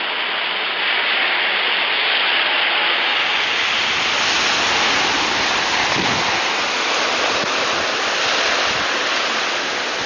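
Rain falling in a steady hiss, with a brief low rumble of wind on the microphone about five and a half seconds in.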